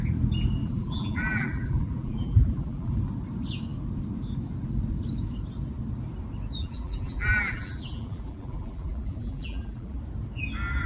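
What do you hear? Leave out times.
Crows cawing over and over.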